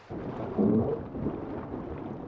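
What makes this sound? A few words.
water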